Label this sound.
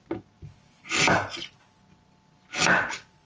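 knife chopping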